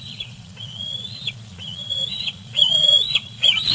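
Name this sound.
bald eagle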